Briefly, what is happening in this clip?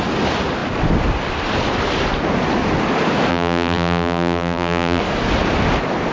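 Whitewater rapids rushing and splashing around and over the bow of a plastic whitewater kayak, a loud steady rush of water that swells and eases slightly from moment to moment.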